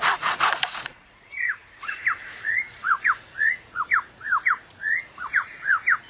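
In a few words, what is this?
lyrebird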